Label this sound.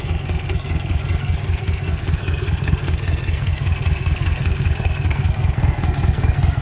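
car engine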